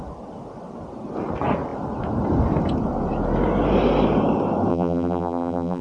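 Low, muffled rumble of wind and road noise from a motorcycle on the move, quiet at first and growing louder about one and a half seconds in.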